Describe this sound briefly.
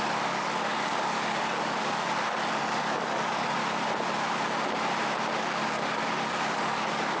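Jet boat running steadily at speed: a constant engine and jet-drive drone under the rush of its churning wake.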